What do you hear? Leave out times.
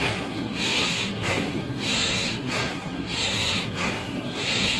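Bhastrika (bellows breath): rapid, forceful breaths in and out through the nose, each a short hissing puff, repeated in an even, steady rhythm.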